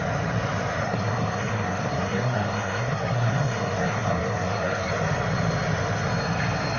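Potato chips deep-frying in hot oil in a large iron wok: a steady sizzle over a low, constant roar.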